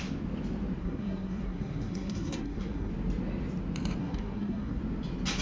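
Metal chopsticks clicking and scraping against a metal plate while picking up food, a few short sharp clicks with the loudest cluster near the end, over a steady low hum.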